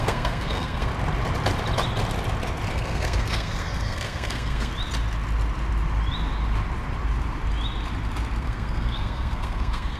all the mornings of the ... - jun 9 2013 sunday 09:23
Maribor, Slovenia, 9 June